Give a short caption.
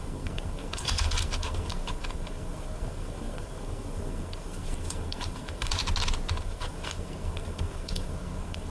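Plastic 5x5 speedcube being turned by hand.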